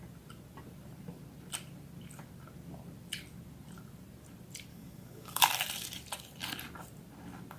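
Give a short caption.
Biting and chewing a fried chicken samosa's crisp pastry shell.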